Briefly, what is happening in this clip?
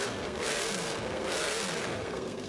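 Yamaha FZ8's inline-four engine idling.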